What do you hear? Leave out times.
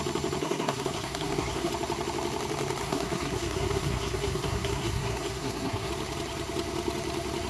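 Power drill running steadily as a large twist bit bores through the wall of a plastic enclosure. A short blip of the trigger comes first.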